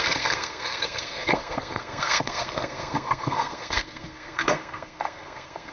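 Rummaging through bags and packets: rustling with scattered clicks and knocks, the sharpest knock about four and a half seconds in.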